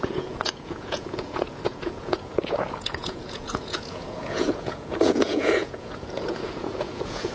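Close-miked eating of spicy cold pot skewer food soaked in chili oil: wet tearing, biting and chewing with many small smacks and clicks. A louder, longer wet mouth sound comes about four to five and a half seconds in.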